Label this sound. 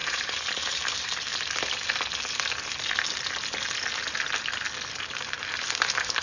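frying food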